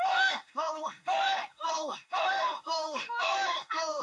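A group of people chanting short shouted calls together in a steady rhythm, about two a second, each call dropping in pitch at its end.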